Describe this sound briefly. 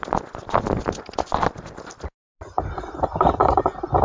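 Footsteps crunching along a trail and brushing through scrub, a dense irregular run of crunches, knocks and rustles.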